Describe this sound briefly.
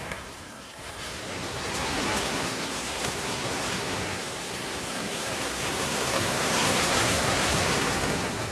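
Steady rain hiss, rain falling on surfaces, that swells and fades in slow waves.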